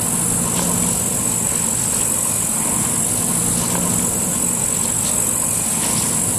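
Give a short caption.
Insects chirring steadily in a high, even drone.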